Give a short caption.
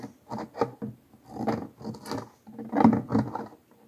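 A donkey eating from a plastic bucket.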